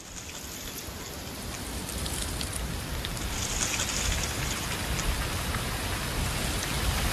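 Steady rain falling, an even hiss with faint scattered drop ticks, fading up from silence and growing louder.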